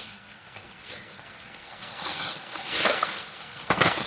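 Rustling and handling noises in a car cabin: a few short, uneven rustles, a longer one about two to three seconds in and a sharper, louder one near the end.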